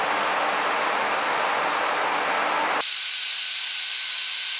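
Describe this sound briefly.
A steady hiss of noise in the airliner cockpit audio.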